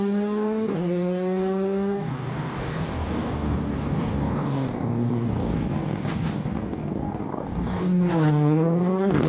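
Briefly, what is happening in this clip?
Rally cars driven hard through corners, one after another. Their engines rev up and drop back repeatedly through gear changes and lifts.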